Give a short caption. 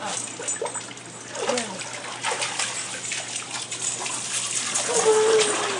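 Water splashing and dripping as a wet Siberian husky climbs out of a swimming pool.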